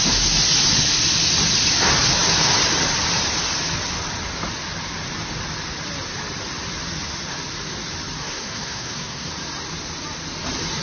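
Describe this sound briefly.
Saddle-tank steam locomotive running along the line: a steady rush of wind, steam hiss and wheels on rail with a low hum and a few faint clicks.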